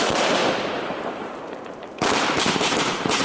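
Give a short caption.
Two Pyroland Air Force One firework batteries (gold cakes) firing at the same time, a dense, unbroken crackle of shots.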